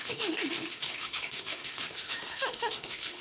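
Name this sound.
splashing water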